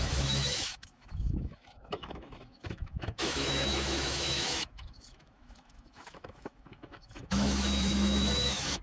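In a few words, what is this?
power ratchet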